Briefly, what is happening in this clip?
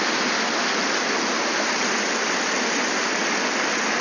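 A fast river rushing over rocks and rapids, a steady, unbroken rush of white water.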